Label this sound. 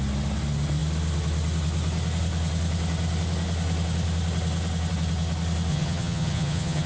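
bus engine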